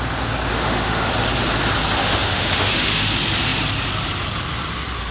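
Burning delivery van: a steady rush of flames with crackling, and one sharp crack about two and a half seconds in, over a steady low hum.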